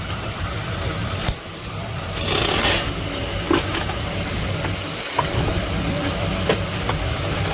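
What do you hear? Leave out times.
Scattered sharp metallic clicks and taps of hand tools, tin snips and a screwdriver, being worked on a fan coil, over a steady low hum.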